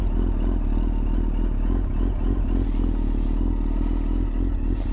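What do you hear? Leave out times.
A 2001 Suzuki GSX-R1000 K1's fuel-injected inline-four idling through its Yoshimura muffler, still warming up after a cold start.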